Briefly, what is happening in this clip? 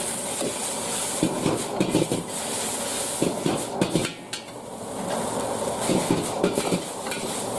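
Metal ladle clanking and scraping against a wok in quick, irregular strokes as flat rice pho noodles are stir-fried, with the hiss of frying underneath.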